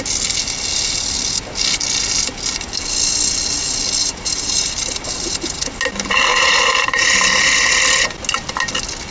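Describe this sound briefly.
Sandpaper rubbed back and forth by hand over the rusty steel breast plate of an old breast drill to take the rust off, a continuous scraping.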